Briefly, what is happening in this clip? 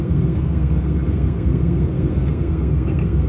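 Vehicle engine idling, a steady low rumble heard inside the cab, with a few faint scattered clicks.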